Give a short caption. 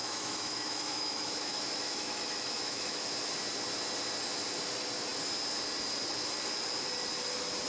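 Plastic extruder machine running: a loud, steady mechanical drone from its electric motor and gearbox.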